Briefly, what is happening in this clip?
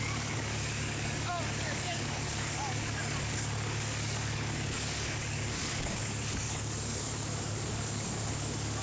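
Motorboat engine running steadily at speed under the rush of its churning wake and wind buffeting the microphone, while towing inflatable tubes.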